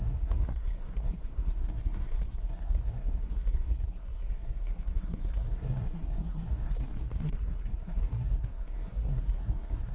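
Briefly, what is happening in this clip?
Interior cabin noise of a 1969 Cadillac factory limousine cruising at about 55 mph: a steady low rumble of its V8, tyres and wind that holds even throughout.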